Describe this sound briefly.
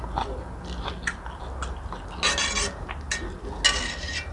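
A person eating vermicelli noodles with chopsticks: close mouth sounds of chewing, with a few longer slurps and many small clicks throughout.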